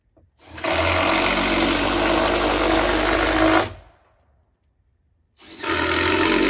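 Power drill driving screws into the timber post and beam, run twice for about three seconds each, starting and stopping sharply.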